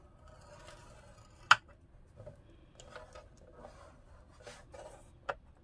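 A scoring tool drawn along a strip of paper in the grooves of a scoring board: faint scratchy rubbing strokes, with a sharp click about one and a half seconds in and another near the end.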